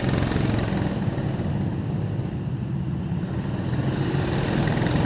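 Go-kart engines running steadily as the karts wait in line.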